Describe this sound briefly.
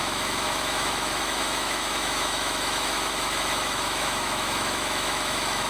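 Engine of a chainsaw mill running steadily at an unchanging speed.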